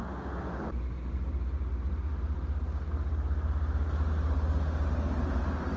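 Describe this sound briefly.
Toll-road traffic.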